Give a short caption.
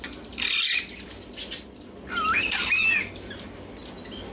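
Caged ringneck parakeets calling.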